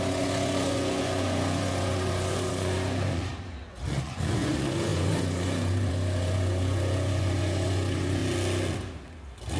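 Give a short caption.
Mud bog vehicles' engines running at full throttle through the pit.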